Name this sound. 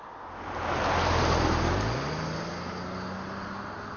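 car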